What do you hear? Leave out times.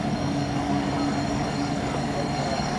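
Alstom Citadis electric tram passing close by, wheels rumbling on the rails, with a steady electric whine from its traction equipment.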